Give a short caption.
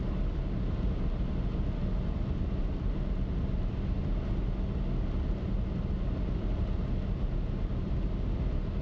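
Interior sound of a Stage 1 remapped BMW 116i F20's turbocharged 1.6-litre N13 four-cylinder, pulling at about 5,500–6,000 rpm in top gear as the car accelerates past 220 km/h. Its steady engine note creeps slowly higher, over heavy wind and road noise.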